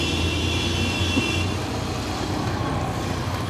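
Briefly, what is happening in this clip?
Heavy army trucks driving past on a road with their engines running in a steady low rumble, a motorcycle among them.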